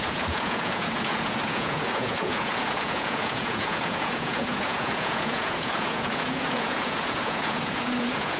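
A faint, steady hiss of outdoor background. Near the end a rooster starts clucking in quick, even calls, about four a second: the food call a rooster gives to summon his hens to something edible he has found.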